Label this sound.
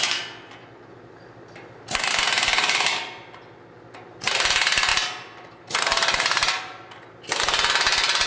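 impact wrench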